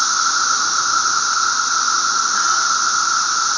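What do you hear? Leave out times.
Dense chorus of cicadas in the trees: a steady, unbroken drone with two pitches sounding together.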